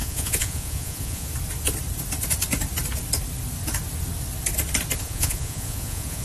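Light, irregular clicks and taps, some coming in quick little clusters, over a steady low background rumble.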